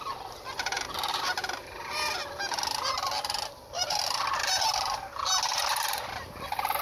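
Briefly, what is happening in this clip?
A large flock of sandhill cranes calling, many birds at once in a dense, continuous chorus of overlapping calls.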